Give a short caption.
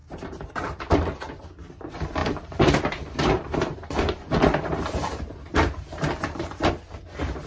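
Rustling, crinkling handling noise as a fabric laundry basket is pulled out of its packaging and shaken out, with scattered sharp knocks and thumps.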